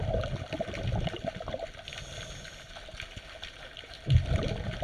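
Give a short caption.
A scuba diver breathing through a regulator underwater.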